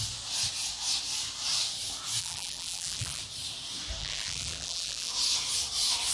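Chalkboard duster rubbed back and forth across a chalkboard in quick, even strokes, wiping off chalk writing.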